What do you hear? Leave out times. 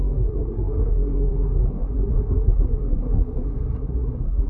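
Steady low rumble of a car's engine and tyres on the road, heard from inside the cabin while driving.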